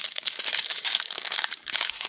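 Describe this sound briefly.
A foil trading-card pack wrapper, from 2020 Donruss football, being torn open and crinkled off the stack of cards by hand.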